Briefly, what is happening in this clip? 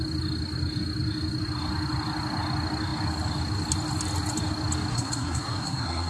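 Crickets trilling in a steady, even, high-pitched chorus at night, over a low rumble.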